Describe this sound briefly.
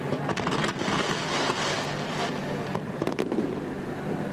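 Fireworks display: shells launching and bursting in quick succession, a dense run of bangs and crackling.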